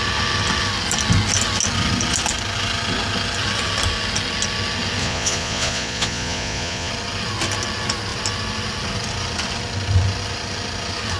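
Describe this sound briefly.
K'nex ball lift running: irregular plastic clicks and clacks of the balls and parts being lifted and dropped over a steady hum.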